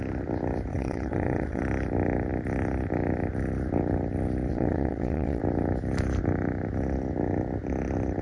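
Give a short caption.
Munchkin kitten purring steadily, close up, while being stroked, and breaking in with short meows.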